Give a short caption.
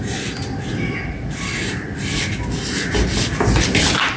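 Marker pen scratching along paper as it traces around a paper pattern piece, with the paper rubbing and shifting on a wooden table.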